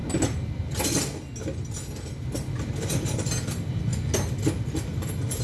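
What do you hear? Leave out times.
Metal tools and parts clinking and knocking now and then during engine assembly work, over a steady low mechanical hum.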